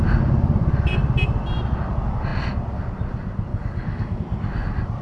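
Royal Enfield Meteor 350's single-cylinder engine running steadily with a low, rapid pulsing note while riding in traffic. A vehicle horn gives a few short toots about half a second in.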